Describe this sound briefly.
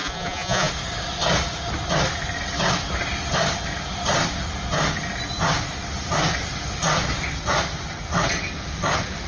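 Steam locomotive pulling a train away.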